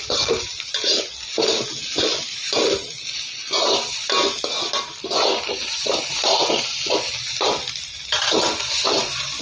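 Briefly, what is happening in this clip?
Shredded parotta, egg and vegetables frying in a metal wok with a steady sizzle.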